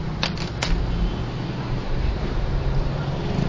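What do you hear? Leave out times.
Jeepney engine and road noise as a steady low rumble.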